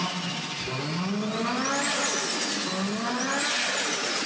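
Engine-like revving, rising in pitch again and again, every second or two, with high whistling sweeps that climb and then slowly fall.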